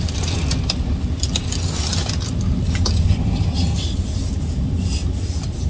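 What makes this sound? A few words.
paper rustling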